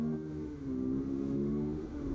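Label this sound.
motorcycle engine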